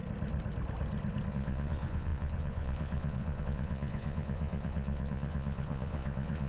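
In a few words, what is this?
boat engine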